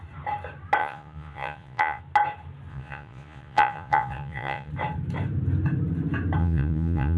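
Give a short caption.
Pestle pounding and grinding spices in a mortar (ulekan in a cobek).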